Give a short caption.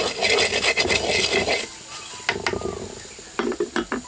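Wooden spoon stirring and scraping chopped sweet leaf mallum around a clay pot, a rough rasping with small knocks.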